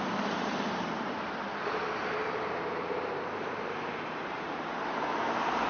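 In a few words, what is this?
truck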